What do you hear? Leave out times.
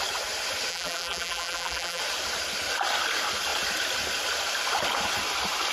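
Shallow, rocky stream rushing and gurgling steadily around the feet of someone wading through it.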